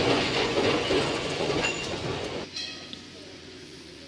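Historic wooden-bodied Amsterdam tramcar rolling past close by, its wheels running on the rails with a few clicks, the sound fading as it moves away. About two and a half seconds in it cuts off abruptly to a quieter background.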